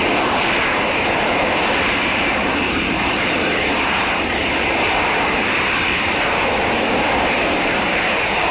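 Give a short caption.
Armadillo Aerospace Pixel vehicle's LOX/methane rocket engine firing steadily in free flight: a loud, even rushing noise with no break.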